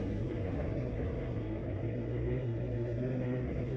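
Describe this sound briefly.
2020 KTM 250F motocross bike's four-stroke single-cylinder engine at full ride, revving up and dropping back again and again as it accelerates and shifts on the track, heard from a helmet-mounted camera.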